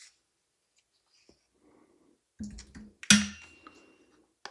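A small cardboard retail box handled in the hands: light rustling and scattered clicks, with a sharp tap about three seconds in.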